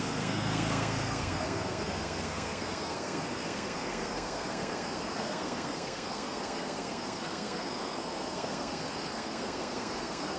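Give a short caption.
Steady rush of a fast, rocky whitewater river.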